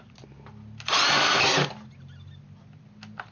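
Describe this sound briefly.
Electric drill with a 3/8-inch bit boring through the steel lid of a metal ammo can.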